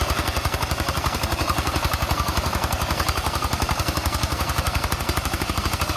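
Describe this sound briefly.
Single-cylinder diesel engine of a công nông farm truck running with a rapid, even chugging beat.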